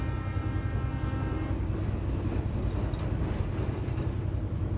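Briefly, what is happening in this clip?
A model locomotive's sound system sounds its horn in the grade-crossing pattern: long, long, short, long.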